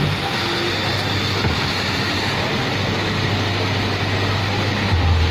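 Straight-knife cloth cutting machine running steadily, its reciprocating blade cutting through a stack of denim layers, with a constant low hum that swells briefly about four and a half seconds in.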